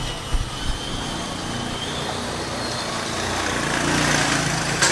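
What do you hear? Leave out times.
Steady street traffic noise of passing vehicles.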